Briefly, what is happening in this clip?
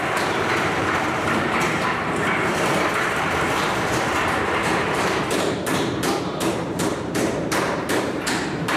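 Meat-processing workroom at work: a steady rushing noise with frequent knocks and thuds from handling and cutting carcasses.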